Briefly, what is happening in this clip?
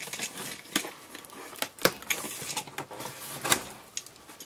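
Red box cutter slicing and scraping through clear packing tape on a cardboard box, with crackling tape and cardboard flaps being handled: a run of short sharp clicks and scratchy scrapes.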